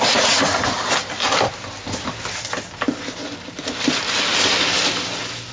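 Cardboard box flaps being folded back and rubbed, with sharp scrapes and clicks, then hands rustling through loose polystyrene packing peanuts around a product box.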